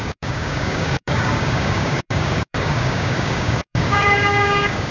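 Slow road traffic wading through floodwater, a steady wash of engines and splashing, cut by several brief total dropouts in the audio. A vehicle horn sounds once, steadily for about a second, near the end.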